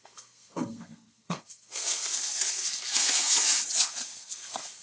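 Plastic bag rustling and crinkling as a DVD is dug out of it, loudest from about two seconds in, after a couple of soft thumps.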